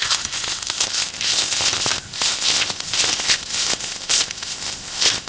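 Giraffe browsing, stripping leaves from a tree's branches: irregular rustling, tearing and crackling of leaves and twigs.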